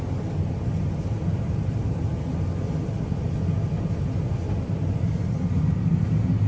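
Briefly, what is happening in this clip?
A John Deere combine running steadily while harvesting soybeans, heard from inside the cab as a deep, even rumble.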